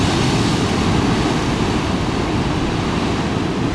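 Strong wind buffeting the microphone with a heavy low rumble, over the steady rush and hiss of ocean surf breaking on the rocks.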